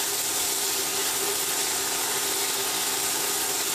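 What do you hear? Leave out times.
Ground pork and garlic sizzling in oil in a small frying pan as they are stir-fried with a wooden spatula. The spatula knocks against the pan now and then.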